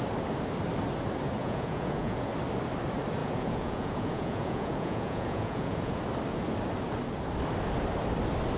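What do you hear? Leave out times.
Waterfall, water pouring down in a loud, steady rush.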